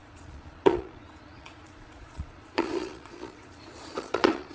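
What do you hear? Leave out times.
A few sharp knocks and clatters of a plate being handled on a wooden floor.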